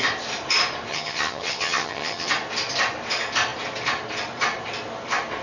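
Engine hoist being worked to raise an engine, clicking in a steady rhythm of about three clicks a second.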